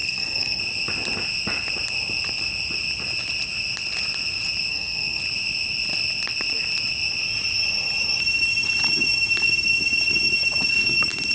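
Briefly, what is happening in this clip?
Steady high-pitched drone of insects, two piercing tones held throughout, with a few sharp clicks of a crackling wood fire.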